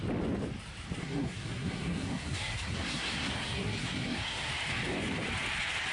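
Four-cylinder 5-inch gauge live steam model of a Coronation Class locomotive running, its steam hiss swelling from about halfway through and loudest at the end. Low gusty wind rumble on the microphone runs underneath.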